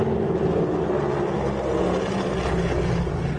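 Three North American Harvard trainers flying past in formation, their nine-cylinder Pratt & Whitney R-1340 radial engines and propellers running loud and steady.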